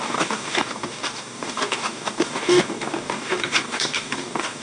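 Handling noise as a pocket projector is pulled out of its white box: faint rustling of packaging and scattered light taps and scrapes.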